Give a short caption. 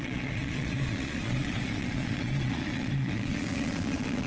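Steady low hum of a car's engine running at idle, heard from inside the cabin while the car waits in slow traffic.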